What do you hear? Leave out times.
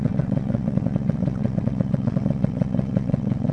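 Motorcycle engine idling steadily with an even, regular beat.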